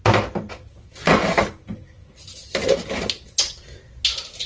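Measuring spoons on a ring clicking and clattering as they are handled, with a few separate clicks and rustles, the sharpest about a second in.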